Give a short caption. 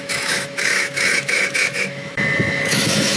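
Wood lathe spinning a spindle blank while a hand-held turning gouge cuts it, a fast rough scraping as shavings peel off, over the steady whine of the lathe motor. The cutting noise rises and falls rapidly as the tool bites, with two brief breaks.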